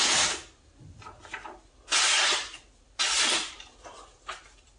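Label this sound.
knife cutting paper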